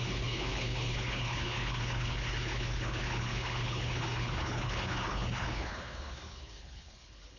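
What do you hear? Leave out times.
Dover hydraulic elevator power unit running.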